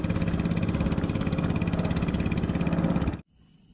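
Small boat engine running steadily with a rapid, even beat. It cuts off suddenly near the end.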